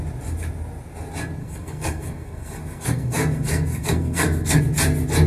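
Hand tool scraping at the foot of a wrought-iron balcony railing in rasping strokes. The strokes are sparse at first, then quicken to about three a second and grow louder about three seconds in.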